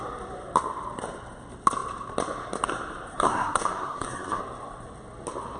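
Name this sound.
pickleball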